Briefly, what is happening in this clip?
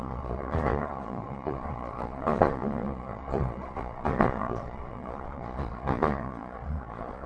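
Running sound inside a JR East E131 series 1000 subseries electric train under way: a steady rumble of wheels and motors.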